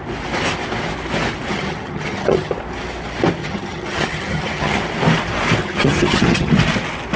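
Plastic packaging rustling and crinkling as it is handled and pulled out of a cardboard box, with two sharp knocks about a second apart near two and a half seconds in.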